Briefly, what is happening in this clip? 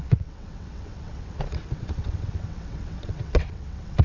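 Computer keyboard keystrokes.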